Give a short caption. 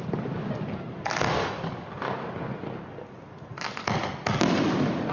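Aerial fireworks shells bursting one after another.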